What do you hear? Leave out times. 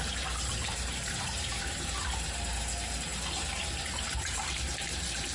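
Bathroom sink tap running steadily while a face is rinsed under it, with scattered short splashes.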